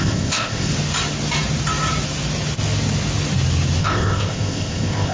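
Food sizzling on a hot flat-top griddle (shrimp, cubed steak and yakisoba noodles with vegetables), over a steady low hum, with a few sharp clicks in the first couple of seconds.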